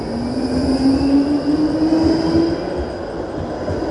Sound effects > Vehicles
Tram arrival and departure sequences including door chimes and wheel squeal. Wet city acoustics with light rain and passing cars. Recorded at Sammonaukio (19:00-20:00) using iPhone 15 Pro onboard mics. No post-processing applied.
city, urban, Tram